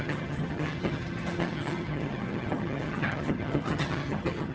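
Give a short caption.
Passenger train coach's wheels running over the rails: a continuous rumble with a rapid, irregular clickety-clack of wheels over rail joints.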